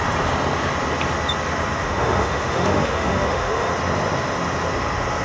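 Off-road 4x4 engines running steadily, with a constant hum and a thin, even whine over it.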